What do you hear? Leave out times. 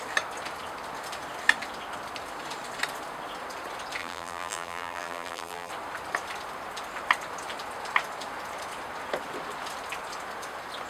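Steady soft outdoor hiss.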